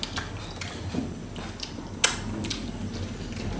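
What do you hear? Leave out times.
Eating by hand from metal plates: fingers mix and scrape rice and dal against the plates, with chewing and mouth smacks, heard as an irregular run of short clicks and taps.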